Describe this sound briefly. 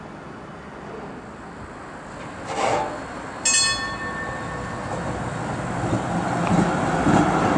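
Vienna Type E2 articulated tram with its c5 trailer pulling away and passing close by.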